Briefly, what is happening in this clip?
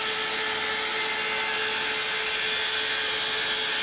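Shen Ko SKG 230S multiple-spindle vertical slicer running, its saw blades cutting boards as the feed rollers draw them through.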